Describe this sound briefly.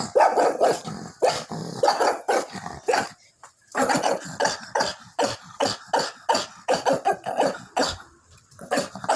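Small dog barking at a live crab in quick, repeated short barks.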